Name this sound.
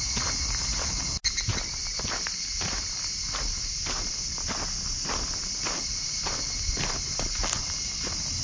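footsteps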